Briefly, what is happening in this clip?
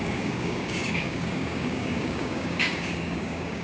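Steady low rumble of nearby vehicle traffic with an engine hum running through it, and a few light clicks.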